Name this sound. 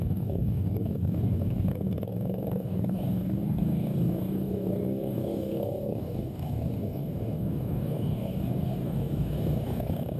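ATV engine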